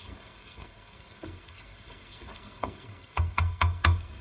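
Rice toasting in hot oil in a nonstick wok-style pan, sizzling steadily as a wooden spoon stirs through it. Near the end come four quick knocks.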